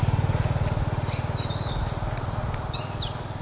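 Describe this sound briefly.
A motor vehicle passes by.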